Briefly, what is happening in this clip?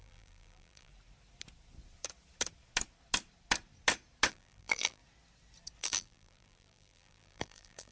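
Hammer striking a small homemade metal barb onto a spear-gun shaft.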